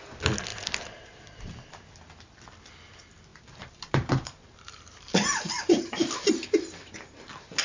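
Eating sounds: bites and chewing of crispy fried chicken, with short sharp crunches and rustles, most of them in the last few seconds. A burst of laughter about five and a half seconds in is the loudest sound.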